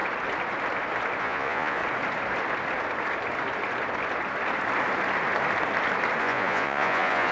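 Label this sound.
applause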